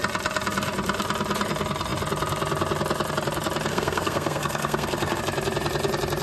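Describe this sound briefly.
Small old model steam engine chugging steadily with quick, even chuffs of steam, over the steady rush of its hydrogen burner flame.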